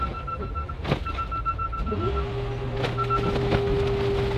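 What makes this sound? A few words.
car crusher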